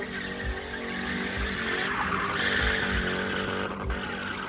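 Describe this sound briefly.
A spinning car's engine held at high revs while its rear tyres spin and skid through donuts in a burnout.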